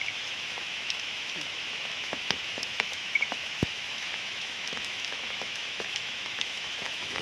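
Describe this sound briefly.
Light rain falling: a steady hiss with scattered sharp clicks of drops striking.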